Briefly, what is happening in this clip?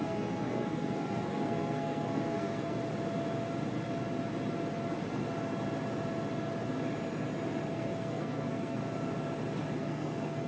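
Offset plate processor of a computer-to-plate line running: a steady mechanical hum with a few constant whining tones as its rollers carry a plate through and out onto the stacker.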